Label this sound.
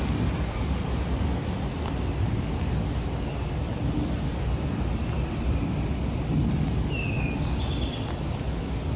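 songbird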